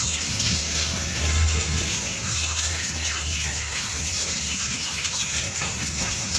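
Water running steadily, with a low steady hum underneath.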